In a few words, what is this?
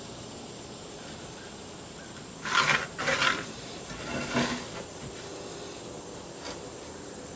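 pencil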